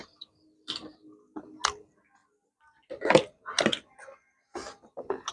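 Close eating sounds on a clip-on microphone: chewing and lip smacks with a few short clicks, sparse at first and busier from about three seconds in.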